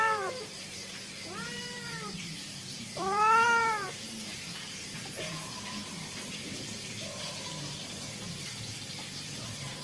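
Domestic cat meowing three times, each call rising then falling in pitch; the middle one is softer. The cat is begging for a share of the fish.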